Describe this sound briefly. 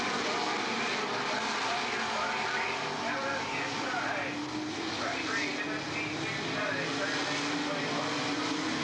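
Dirt modified race cars' V8 engines running hard around a dirt oval: a continuous, loud pack drone whose pitch wavers as the cars go through the turns and down the straights.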